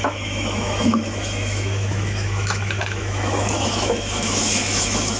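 A steady low hum with a rushing noise over it, with a few light taps as slices of bread are laid into a non-stick frying pan on a gas stove.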